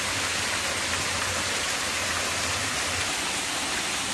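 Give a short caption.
Small waterfalls and cascades of a rocky mountain stream rushing steadily.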